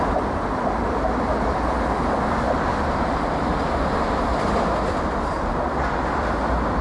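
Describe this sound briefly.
Class 158 diesel multiple unit pulling away under power, its diesel engines running with a steady rumble as its wheels run over pointwork.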